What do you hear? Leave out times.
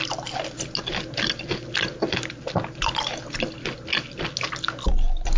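A person chewing and crunching candy.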